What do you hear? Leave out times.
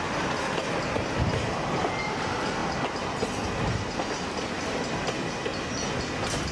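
Passenger train running, with a steady rumble of wheels on the rails.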